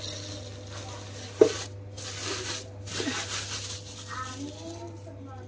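Sugar poured from a plastic bag into a steel storage tin: a light hiss of granules and rustling plastic, with one sharp knock just before one and a half seconds in.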